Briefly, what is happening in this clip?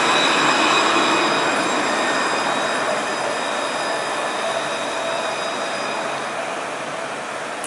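Trams rolling through a curve with steel wheels squealing on the rails, making held high-pitched tones over the rumble.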